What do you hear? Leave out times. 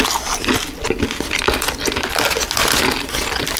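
Close-miked chewing and crunching of candy, with wrapper crinkling in between.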